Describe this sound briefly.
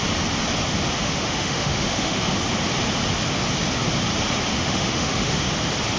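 Whitewater river rapids rushing and churning over boulders: a steady, loud wash of water.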